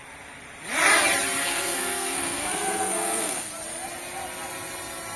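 Brushless motors and propellers of an L900 Pro SE MAX quadcopter spinning up suddenly about a second in for takeoff: a loud whine that rises in pitch and holds steady, then falls in pitch and eases off a little after about three and a half seconds.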